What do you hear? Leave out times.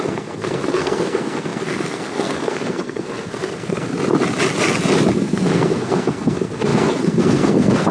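A sled towed fast over snow.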